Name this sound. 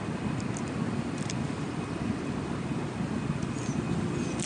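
bird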